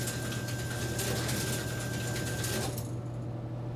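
A mechanical whirring, crackling noise with a thin steady whine, lasting about three seconds and cutting off abruptly, over a steady low electrical hum.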